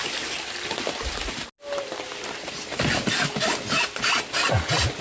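Scuffle of a Muscovy duck being grabbed and struggling: a regular run of short raspy strokes, about three a second, starting about three seconds in, with a couple of dull thumps.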